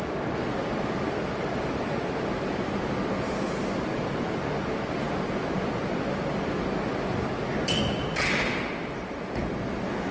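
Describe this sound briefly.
A steady rumble as an E6 series Shinkansen moves slowly up to an E5 series set to couple.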